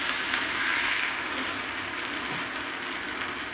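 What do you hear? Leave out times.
Diced red onions sizzling in a frying pan as they sauté, stirred with a wooden spoon that knocks against the pan a few times.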